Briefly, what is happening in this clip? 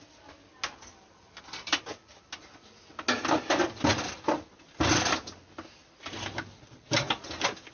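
Hands handling cables and parts inside an open metal desktop PC case: irregular clicks, knocks, rattling and rubbing, with a few sharp clicks.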